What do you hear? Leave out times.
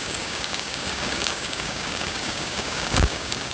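Steady light rain pattering, with scattered small drop ticks.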